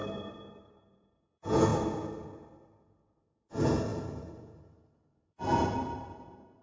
Holy Protection Skill Buff
armor, audio, aura, buff, energy, game, game-sound, heal, holy, magical, priest, protection, rpg, skill, spell, witch